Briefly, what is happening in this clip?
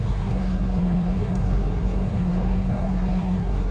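Skid steer's diesel engine running with an even, pulsing rumble.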